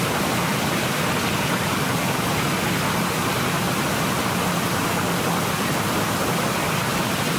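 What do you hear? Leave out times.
Bubble-type fruit and vegetable washer running: a steady, even rush of churning, spraying water with a low hum underneath.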